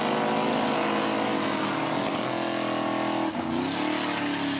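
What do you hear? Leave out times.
A 1950s Chevrolet's engine idles roughly.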